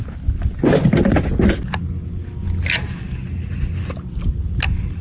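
Knocks, clicks and scrapes of handling on a small boat as a caught bass goes into the cooler and the baitcasting rod and reel are picked up, the loudest knocks about one to one and a half seconds in. A steady low hum runs underneath.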